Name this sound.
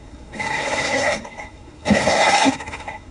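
cat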